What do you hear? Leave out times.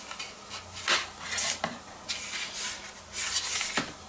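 Unboxing handling sounds: a plastic charger brick and its cables knocked, tapped and set down against a cardboard box.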